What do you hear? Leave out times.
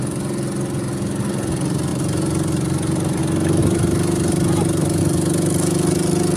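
A small boat's engine running steadily while under way.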